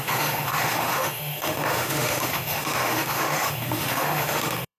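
Metal spoon stirring thick white sauce in a steel pan, scraping along the pan with a few sharp clinks against its sides.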